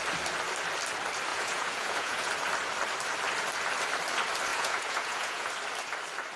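Audience applause in a concert hall, a dense steady clapping that dies away near the end.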